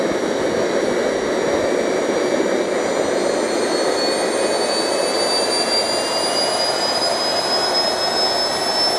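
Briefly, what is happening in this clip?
Small turbojet engine with a see-through case running: a steady rushing roar with a high turbine whine that climbs slowly and evenly in pitch as the engine spools up.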